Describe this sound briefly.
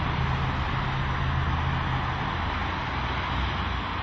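A steady rushing noise with a low rumble underneath, even throughout with no distinct impacts.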